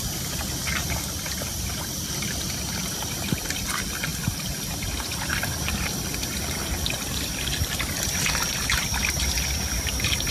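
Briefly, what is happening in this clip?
Water from a garden hose trickling and pouring onto wet soil, with small splashes and patters as a raccoon paws in the stream.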